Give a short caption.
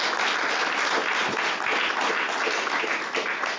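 Audience applauding.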